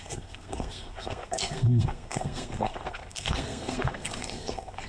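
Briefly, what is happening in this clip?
Close-miked chewing and biting of a turkey burger with melted cheese in a soft bun, dipped in ketchup, with many short mouth clicks throughout.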